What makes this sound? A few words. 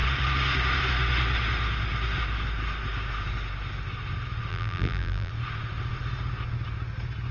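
motorcycle engine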